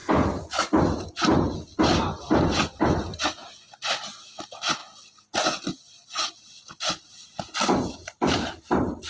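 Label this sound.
hoe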